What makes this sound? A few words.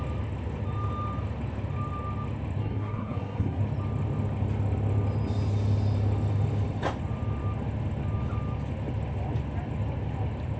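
bus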